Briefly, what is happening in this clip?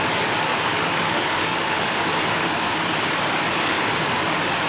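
KTM 690 SMC-R single-cylinder engine running on a dyno in stock form during a power run, its pitch shifting as it is revved, under a loud steady rush of air from the dyno's cooling fan and exhaust extraction.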